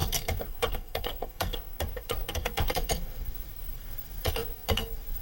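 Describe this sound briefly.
Typing on a Commodore 64 keyboard: irregular runs of mechanical key clicks with short pauses between them.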